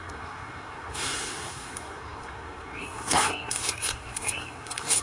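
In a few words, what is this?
paper wrapper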